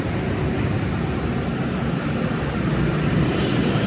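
Steady low rumble of vehicles running nearby, with no distinct knocks or clicks.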